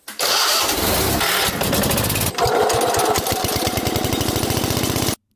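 Cast-iron Kohler K532 twin-cylinder engine of a John Deere 400 garden tractor starting: a rough, noisy burst as it catches, then from about two and a half seconds a steady run of even exhaust pulses as it settles. The sound cuts off suddenly shortly before the end.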